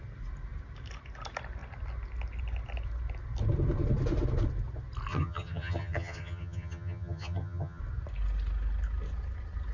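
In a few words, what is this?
tea glasses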